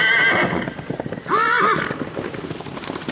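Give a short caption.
Hoofbeats of horses galloping over soft grass.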